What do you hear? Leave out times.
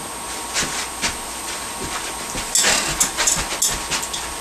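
Irregular light clicks and clinks at a wire birdcage, coming a few at a time.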